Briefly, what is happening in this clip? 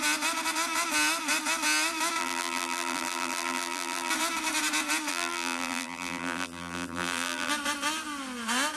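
Bosozoku-style customised motorcycles, a Honda CBX among them, with their engines held at high revs under rapid throttle blipping.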